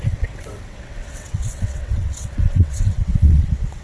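Wind buffeting the microphone outdoors: an uneven low rumble that swells in gusts, strongest in the second half.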